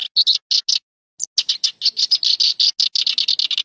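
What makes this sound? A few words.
songbird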